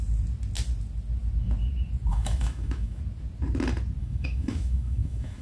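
Crisp meringue crunching as it is bitten and chewed: a handful of short, sharp crackles about a second apart over a faint low hum.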